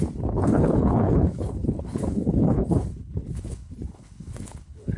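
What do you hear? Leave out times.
Footsteps through dry grass and brush, with twigs snapping and branches brushing past.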